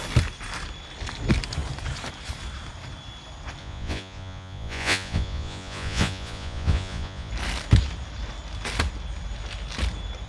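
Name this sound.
digging tool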